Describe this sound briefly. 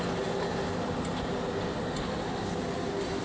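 Diesel locomotive engine running with a steady low drone.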